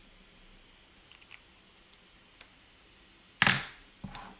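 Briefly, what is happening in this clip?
Desk handling noise: a few faint ticks.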